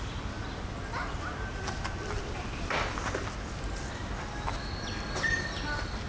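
Outdoor ambience: a steady low rumble with a few faint, short bird chirps, and one sharp click about two and a half seconds in.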